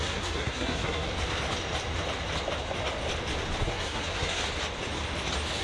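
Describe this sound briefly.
Loaded grain hopper wagons of a freight train rolling past, a steady noise of wheels running on the rails.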